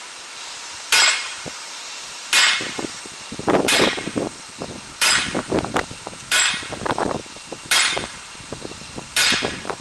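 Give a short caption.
Sledgehammer blows on a red-hot steel greatsword blade on a round steel-block anvil.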